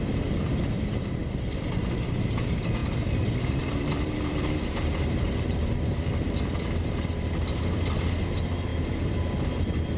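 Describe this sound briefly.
Off-road vehicle's engine running while driving along a dirt road, under a steady rumble of tyres and road noise.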